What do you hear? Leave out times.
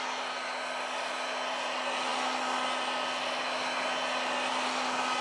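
Hot air gun blowing steadily with a motor hum, heating the tablet's screen to soften the adhesive.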